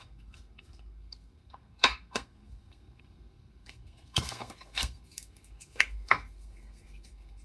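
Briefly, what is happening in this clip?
Scattered light clicks and taps of craft tools and paper being handled and set down on a cutting mat, about seven in all.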